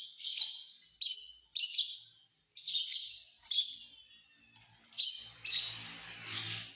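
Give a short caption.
Female lovebird calling.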